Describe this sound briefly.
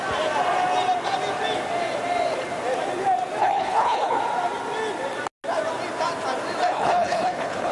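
Many overlapping voices shouting and chattering throughout, the sound of spectators and players calling out.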